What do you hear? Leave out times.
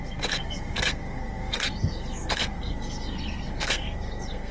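A camera shutter clicking a dozen or so times, singly and in quick runs, over a steady low hum, with faint bird chirps behind.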